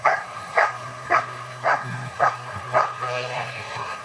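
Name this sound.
dog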